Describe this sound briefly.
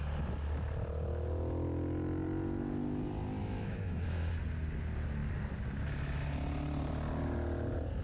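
KTM 690 SMC-R's single-cylinder engine under way, revving up through the gears several times with the pitch climbing and dropping back at each shift.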